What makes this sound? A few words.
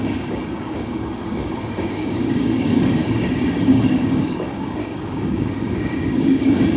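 train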